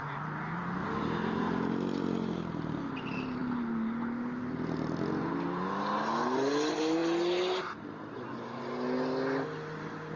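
Volkswagen Golf engine revving as the car pulls away. There is a short rev, then a long rising pull that cuts off suddenly about two-thirds of the way through, then more short rising revs.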